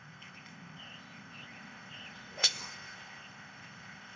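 Golf driver striking a ball off the tee: one sharp, ringing crack about two and a half seconds in.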